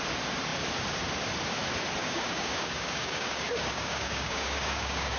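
Steady rush of water from a rock waterfall spilling into a shallow fountain pool, with a low rumble joining it past the midpoint.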